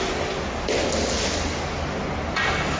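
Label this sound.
distribution board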